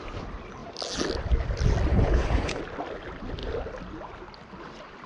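Steady rush of a shallow river's current, with wind gusting on the microphone a second or two in. Two short hissing rustles come about a second and one and a half seconds in.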